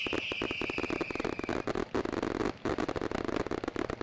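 Ground fireworks fountains firing: a high hiss that fades out about two seconds in, under a dense, irregular run of sharp crackling pops.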